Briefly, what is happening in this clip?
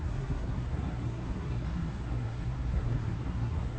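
Scania truck cruising at steady speed: an even, low drone from the diesel engine with road and tyre noise.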